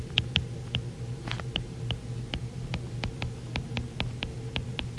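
A stylus tapping and clicking on a tablet's glass screen while words are handwritten: a quick, irregular run of small clicks, a few a second, over a low steady hum.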